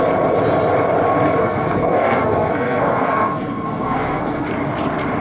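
A small helicopter flying overhead: a steady rotor and engine sound with a thin high whine, slowly growing fainter as it moves away.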